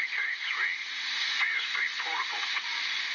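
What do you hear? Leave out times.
AM car radio receiving 2-metre FM amateur traffic through a homebrew converter: a steady hiss through the speaker, slowly growing louder while the dial is retuned.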